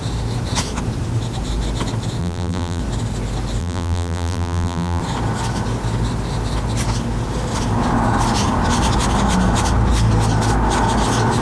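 Mechanical pencil scratching on paper in short strokes over a steady low hum, the strokes getting busier and a little louder over the last few seconds.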